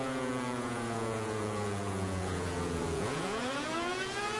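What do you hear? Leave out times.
Small LSE WASI electric motor siren winding down.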